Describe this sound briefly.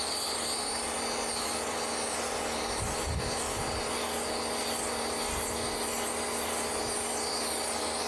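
Kärcher K2 1400-watt electric pressure washer running steadily, its motor and pump humming under the hiss of the water jet spraying onto a trampoline mat.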